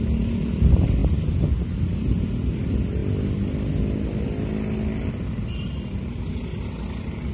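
Diesel-hauled passenger train running away down the line: a low rumble that slowly fades as it recedes, with a faint engine hum in the middle.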